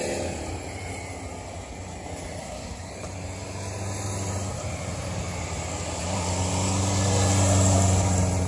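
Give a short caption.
Motorcycle engines running as the bikes are ridden around a cone course, revving and easing off.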